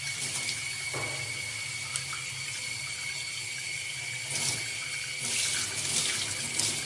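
Tap water running steadily, with a few short splashes or knocks, under a steady high-pitched whine.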